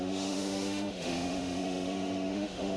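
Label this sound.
motorcycle engine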